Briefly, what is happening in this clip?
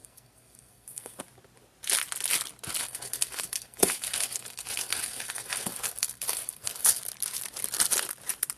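Packaging crinkling and rustling as a boxed figure is unwrapped, with some tearing.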